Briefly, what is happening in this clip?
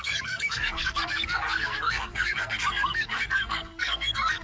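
Several small dogs barking and yelping excitedly in a rapid, overlapping, high-pitched chorus.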